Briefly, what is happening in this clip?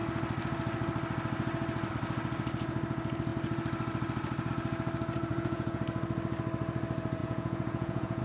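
An engine running steadily at an even idle, with a rapid, regular pulsing and a constant hum.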